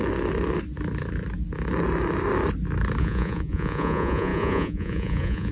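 A domestic cat purring steadily as it is brushed, the purr broken by brief pauses about once a second.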